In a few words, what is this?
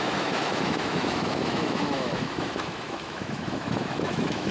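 wind and surf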